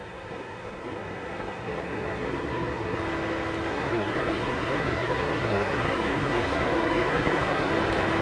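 A rumbling, vehicle-like roar in the dance's recorded sound score, swelling steadily louder throughout, with a few faint steady tones held inside it.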